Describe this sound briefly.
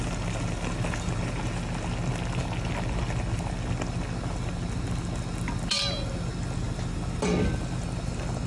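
Water poured from a stainless kettle into a hot pan of stewing pork and vegetables, a steady splashing and bubbling.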